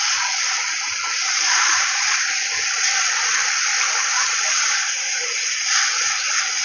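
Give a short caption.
Steady rush and splash of harbour water along the side of a moving ferry, swelling and easing a little.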